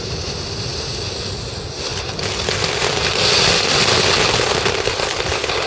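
Small Keller Vulkan ground-fountain firework spraying sparks with a steady hiss. It grows louder and crackly about halfway through, then burns out near the end.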